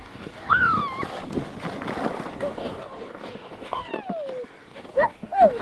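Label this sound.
voice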